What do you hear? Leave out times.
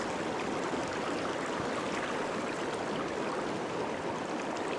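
Fast-flowing river water rushing steadily, close to the microphone.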